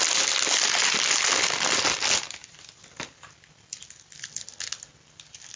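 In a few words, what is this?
plastic bag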